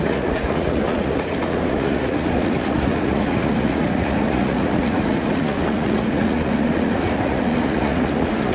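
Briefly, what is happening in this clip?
Class 47 diesel locomotive accelerating away under power, its Sulzer twelve-cylinder engine running steadily, with the wheels clattering over pointwork and crossings.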